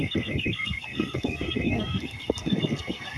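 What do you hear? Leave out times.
Level-crossing warning alarm sounding: a high warbling alarm tone repeating steadily while the barriers are down, with a shorter lower tone repeating alongside it. An irregular low rumble surges and fades underneath.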